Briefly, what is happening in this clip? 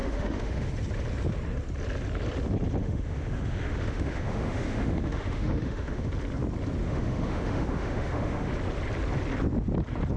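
Heavy wind noise on the camera microphone over the rumble of mountain bike tyres rolling fast on a loose gravel fire road, with the bike rattling on the bumps.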